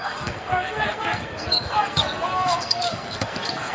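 A basketball bouncing on a hardwood arena court, several irregularly spaced thumps, over the steady background noise of an arena crowd.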